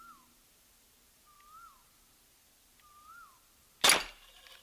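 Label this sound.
toy gun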